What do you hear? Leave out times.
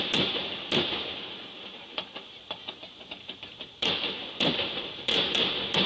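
Fireworks bursting overhead.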